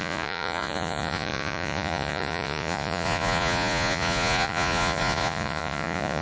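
L900 Pro SE MAX quadcopter's brushless motors and propellers buzzing in flight, the pitch wavering up and down as the motor speeds change, briefly louder about half a second in.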